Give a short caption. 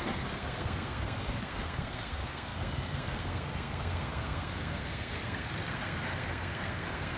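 Steady rain falling, with sharp ticks of individual drops striking close by and a low steady rumble underneath.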